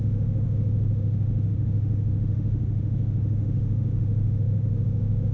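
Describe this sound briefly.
Scania S520's V8 diesel engine droning steadily, heard inside the truck's cab, pulling a 48-tonne load.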